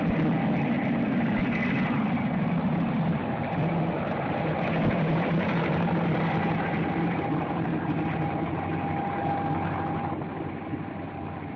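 Air-ambulance helicopter lifting off and flying away, its rotor and engine running loud and steady, then fading over the last few seconds as it moves off.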